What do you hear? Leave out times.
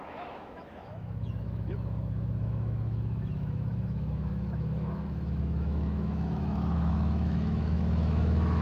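BAC 167 Strikemaster jet passing overhead.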